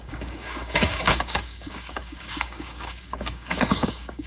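Paper pages of a handmade junk journal being handled and turned: soft rustling with a few light taps and flicks, the sharpest about a second in.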